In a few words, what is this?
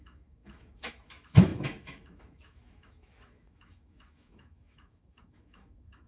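ticking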